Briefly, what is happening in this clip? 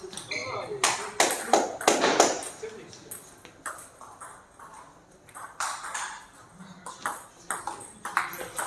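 Table tennis ball clicking off bats and the table in rallies: runs of sharp ticks with pauses between points.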